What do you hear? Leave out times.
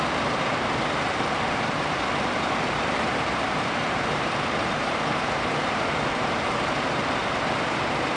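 Fire engine running loud and steady, a constant engine noise with no siren.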